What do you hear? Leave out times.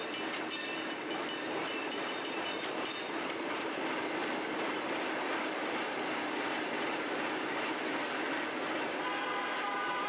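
San Francisco cable car running along its track: a continuous clattering rattle from the car and the cable in the street slot.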